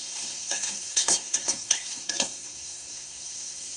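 Metal spoon scraping and clinking against a steel pot while stirring vegetables frying in ghee, over a steady sizzle. The stirring stops about two and a half seconds in, leaving only the sizzle.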